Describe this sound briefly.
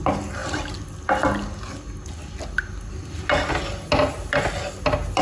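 A spatula stirring a watery egg-and-vegetable mixture in a kadhai, with irregular clacks and scrapes of the spatula against the pan.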